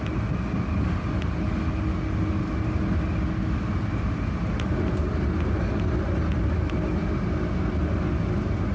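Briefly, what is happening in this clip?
An airport automated people mover tram running along its concrete guideway, heard from inside the car: a steady rumble with a motor whine and some rattles.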